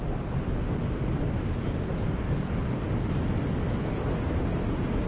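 Steady low rumble of wind buffeting the microphone, mixed with road traffic along an airport terminal curb.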